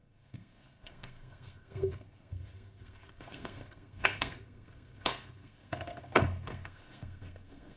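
Cloth gun sock rustling and sliding as it is pulled off a bolt-action rifle, with scattered sharp clicks and taps of handling, the loudest a little past three and a half and four and a half seconds in.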